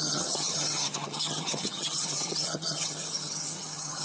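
Vacuum cleaner running with a steady hiss, broken by scratches and clicks.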